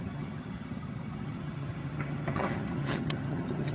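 Low steady outdoor rumble of wind on the microphone and distant traffic, with a few short clicks in the second half.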